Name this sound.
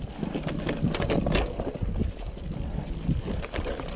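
bicycle tyres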